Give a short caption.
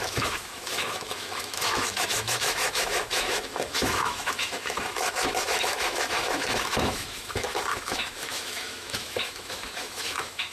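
A Nike LeBron sneaker being worked over by hand with a small tool to destroy it: irregular rubbing, scraping and clicking of the shoe's fabric and rubber.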